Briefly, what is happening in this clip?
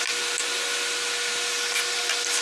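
Light knocks of glued wooden boards being set down and pushed together edge to edge.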